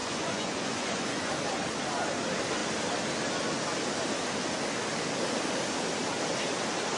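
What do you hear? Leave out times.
Steady rushing noise of tsunami surf: a broad front of whitewater breaking and surging up the beach.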